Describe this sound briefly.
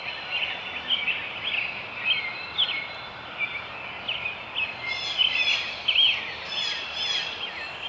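Pre-dawn chorus of songbirds.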